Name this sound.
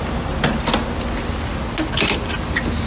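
door lock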